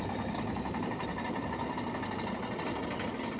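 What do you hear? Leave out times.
John Deere 850K crawler dozer's diesel engine running steadily as the machine drives and turns on gravel, with the steel tracks clanking and crunching over the stone.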